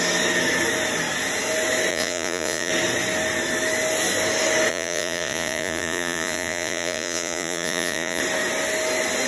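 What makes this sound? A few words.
vacuum cleaner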